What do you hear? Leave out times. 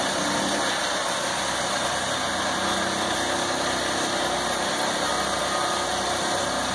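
Diesel construction machinery running steadily: the engine of a tracked Geopier aggregate-pier rig and a John Deere compact track loader working crushed stone around the rig's mandrel. It is a continuous, even engine noise with no distinct impacts.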